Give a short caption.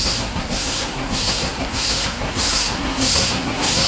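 C2 class 0-8-0 narrow-gauge steam locomotive starting a coal train. First comes a hiss of steam.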